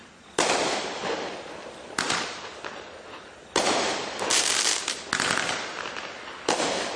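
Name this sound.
firework cake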